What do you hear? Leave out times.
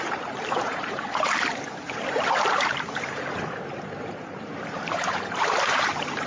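Sea waves breaking and washing up over a seawall onto the promenade.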